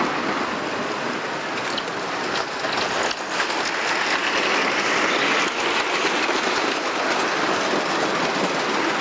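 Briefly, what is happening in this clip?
Wooden roller coaster train running over its wooden track: a steady rushing rumble that swells louder a few times as the cars pass.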